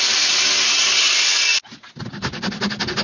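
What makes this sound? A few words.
circular saw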